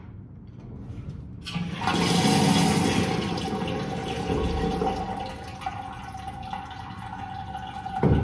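Water rushing through a ball isolation valve as it is opened a crack with a screwdriver, starting suddenly about two seconds in, loudest at first, then settling to a steady hiss with a thin whistle as it drip-feeds the urinal cistern.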